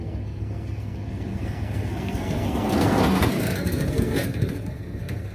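An engine running steadily with a low hum; about halfway through, a louder rush of noise swells up and dies away, followed by a couple of sharp knocks.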